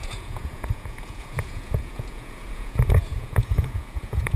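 Splashes, drips and small knocks of a kayak paddle and the paddler's hands working calm water beside the kayak. A cluster of louder low thumps comes about three seconds in.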